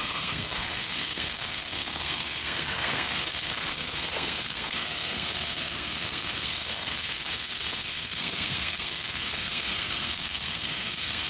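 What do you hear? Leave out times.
Steak sizzling steadily as it sears on the flat steel top of a Pit Boss griddle, an even frying hiss that holds throughout.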